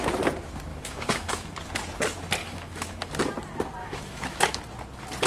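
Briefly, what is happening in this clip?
Bundles of empty plastic PET bottles crackling and clattering as they are thrown and caught by hand, a steady string of sharp clicks and crinkles.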